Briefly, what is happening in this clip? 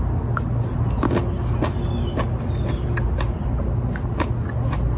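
Someone chewing a freshly picked cherry tomato, with soft wet mouth clicks, while small birds chirp now and then in the background.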